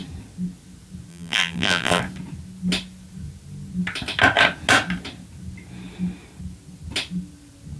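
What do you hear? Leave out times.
Irregular small metallic clicks and ticks as a hand tool tightens the nuts on new RCA jacks in the steel rear panel of a 1966 Fender Vibrolux Reverb amplifier chassis.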